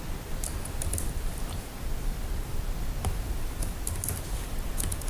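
Computer keyboard typing: irregular clusters of key clicks with short pauses between them, over a steady low hum.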